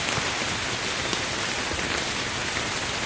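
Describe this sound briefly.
Steady rain falling and pattering on a wet surface, with a few sharper single drop hits standing out.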